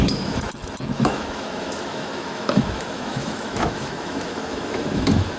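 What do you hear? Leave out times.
Antique camelback steamer trunk's domed lid being shut and opened again.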